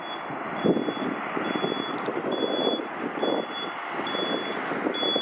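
A vehicle's reversing beeper sounds a steady high tone about once a second, each beep lasting about half a second. Under it runs the broad, steady rumble of a Boeing 737-700's CFM56 jet engines at takeoff power as the airliner climbs out.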